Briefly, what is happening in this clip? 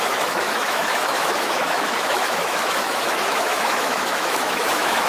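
River water rushing steadily, an even flowing noise that neither rises nor falls.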